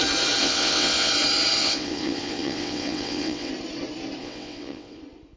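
10-inch benchtop bandsaw, slowed by a speed reduction kit and fitted with a metal-cutting blade, cutting through 16-gauge sheet metal with a loud, high-pitched cutting noise. About two seconds in the blade clears the cut and the harsh high sound drops away, and the saw then runs free and winds down, fading to a low pulsing near the end.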